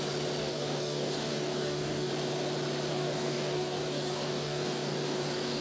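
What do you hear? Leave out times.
Cabin noise of a Mooney 201 in cruise at about 55% power: its four-cylinder Lycoming engine and propeller drone steadily with a constant hum over a broad hiss.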